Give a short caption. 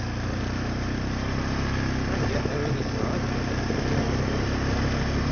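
Yamaha ATV engine running under way on a trail ride.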